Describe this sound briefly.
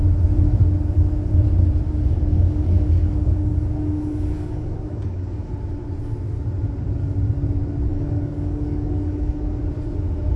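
Ride inside a Škoda Artic X34 light-rail tram in motion: a steady low rumble of the wheels on the rails under the electric drive's whine.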